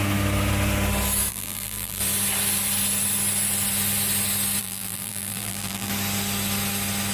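Automatic micro pump assembly machine running with a steady low hum. About a second in, a faint high hiss starts, and the deepest rumble fades away soon after.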